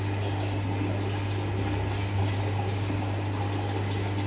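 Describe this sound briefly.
Aquarium circulation pump humming steadily under the rush of running water.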